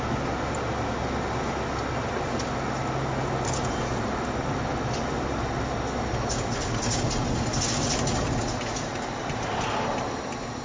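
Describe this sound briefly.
Road and engine noise inside a moving car's cabin: a steady low hum over a wash of tyre noise.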